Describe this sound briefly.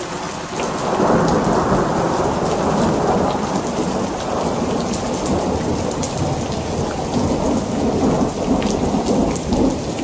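Heavy rain falling steadily.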